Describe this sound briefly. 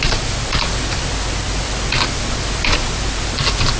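Computer keyboard typing: single keystrokes and quick pairs at an irregular pace with short pauses, as a random string of letters and numbers is entered.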